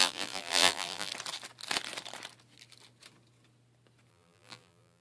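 Foil wrapper of a 2013-14 Upper Deck Team Canada hockey card pack crinkling as it is torn open, for about three seconds. Then much quieter, with soft rustles of the cards being handled and a single sharp tick about four and a half seconds in.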